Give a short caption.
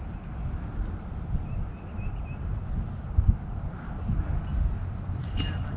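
Wind rumbling on the microphone outdoors.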